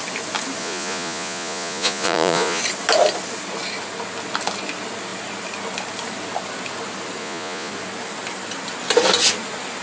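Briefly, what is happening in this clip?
Metal wire-mesh spider strainer clinking and scraping against an aluminium pot and a steel colander as parboiled potato sticks are scooped out of hot water and tipped out to drain.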